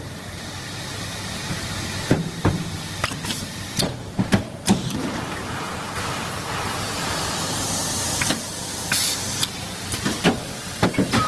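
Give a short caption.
Automated sheet-metal production line for chest-freezer side panels at work: irregular sharp clanks and knocks from the machine over a steady factory hum, with short bursts of hissing air from its pneumatics.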